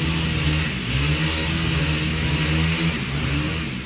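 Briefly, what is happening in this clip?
Chainsaw running continuously, its pitch dipping and climbing back again and again.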